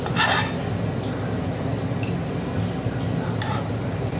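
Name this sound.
spoon and pan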